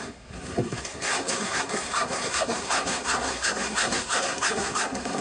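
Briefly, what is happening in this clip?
Hacksaw cutting through chrome-plated metal with back-and-forth strokes.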